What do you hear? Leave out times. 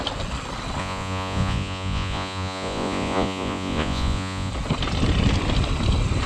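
Canfield mountain bike rolling down a dirt and gravel singletrack: tyres crunching over loose ground with small rattles and clicks from the bike, and wind rumbling on the microphone. The noise grows louder as speed builds.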